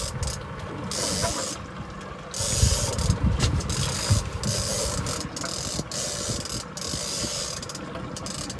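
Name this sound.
fishing reel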